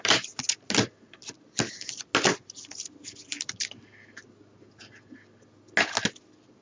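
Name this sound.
trading cards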